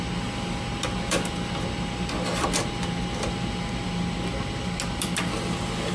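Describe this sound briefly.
Computer cooling fan running steadily with a hum and a constant high tone, a fan the owner calls very annoying.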